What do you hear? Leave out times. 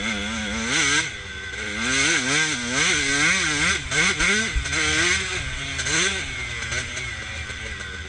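Two-stroke KTM dirt bike engine, heard from a camera on the bike, revving up and down with the throttle as it rides a trail.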